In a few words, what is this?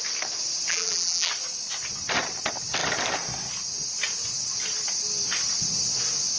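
insects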